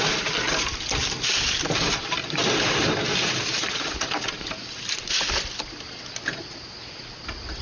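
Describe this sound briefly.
Dry, threshed bean pods and straw rustling and crackling as they are scooped by hand out of a wooden thresher box and dropped into a wheelbarrow, clearing out the threshed batch.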